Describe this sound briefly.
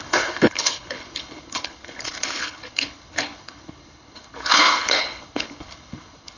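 Small tin and plastic toy boxes being handled and opened by hand: scattered clicks, taps and rattling of metal and plastic.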